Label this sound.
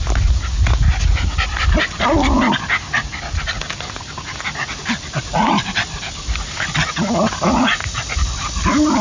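dog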